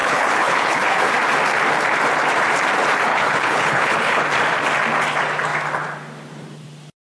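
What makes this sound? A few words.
applause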